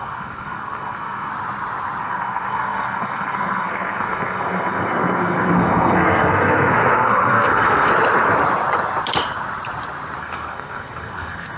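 Steady high chirring of insects, with the rolling hum of a RadRover fat-tire electric bike on asphalt growing louder as it approaches, loudest about two-thirds of the way through, then dying away. A couple of sharp clicks follow shortly after.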